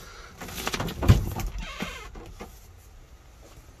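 Knocks and rustling of things being handled inside a car, with one heavy thump about a second in.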